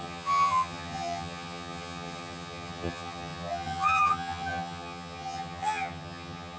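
Young long-tailed macaques giving high, clear coo calls: several short ones and one longer held call about three and a half seconds in, which is the loudest.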